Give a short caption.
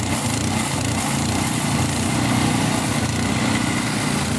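Small petrol engine of a portable abrasive-disc rail saw running steadily as its disc grinds through a steel rail.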